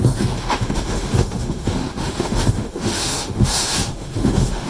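Cardboard shipping box being handled and its taped flap pulled open: soft scraping and rubbing of cardboard with small clicks, and two brief hissing scrapes about three and four seconds in.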